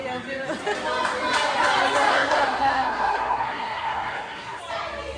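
Several people talking over one another at once, with no one voice clear, louder for a second or two in the middle.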